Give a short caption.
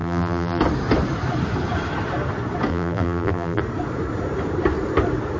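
Bure Valley Railway 15-inch gauge train running along the track: a steady rumble with irregular clicks and knocks of the wheels over the rails.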